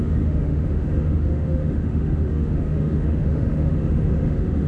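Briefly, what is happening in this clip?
Steady cabin noise inside an Airbus A319 airliner in flight: a loud, even rumble of engines and airflow with a low hum running through it.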